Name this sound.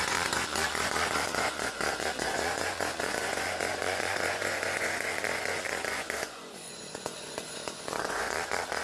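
chainsaw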